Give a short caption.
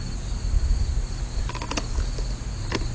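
Scattered small metal clicks and taps of a wrench and hands working at the bar nuts and side cover of a Kobalt 80V cordless chainsaw, over steady insect chirring.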